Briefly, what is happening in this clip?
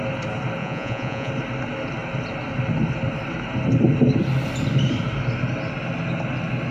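Steady low outdoor rumble with a hiss above it.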